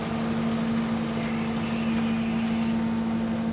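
Excavator's diesel engine and hydraulics running steadily, with a steady hum, heard from inside the cab as the boom and bucket swing.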